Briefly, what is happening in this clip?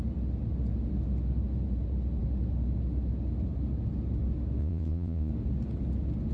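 Airbus A320neo cabin noise heard from a window seat on approach: a steady low drone of engines and airflow.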